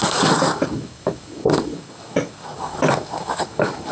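A few faint, separate clicks and taps, about five in all and the sharpest one about two seconds in, after a brief soft rustle at the start.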